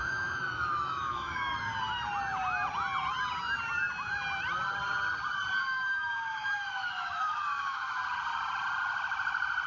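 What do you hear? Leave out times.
Several police and emergency-vehicle sirens sounding together.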